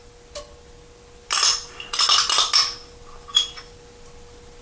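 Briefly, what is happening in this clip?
Clinking of a glass jar of chopped garlic as it is scraped and tapped out over a skillet.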